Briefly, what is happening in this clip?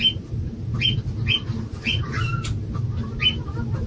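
A bird chirping over and over in short high notes.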